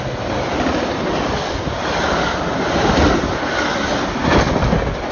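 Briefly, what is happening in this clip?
Metra diesel-hauled commuter train passing at speed.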